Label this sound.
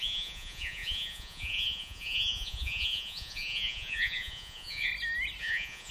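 songbird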